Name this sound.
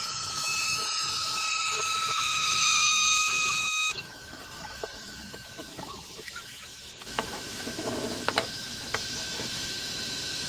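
power tool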